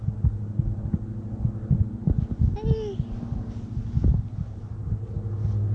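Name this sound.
hum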